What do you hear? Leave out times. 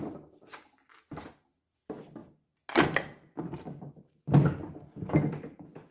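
Footsteps thudding up a staircase, an irregular run of heavy treads with a short echo after each.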